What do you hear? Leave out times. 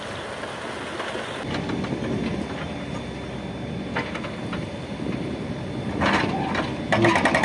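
Heavy construction machinery running, heard across several short cuts. First a steady, noisy engine and wind rush.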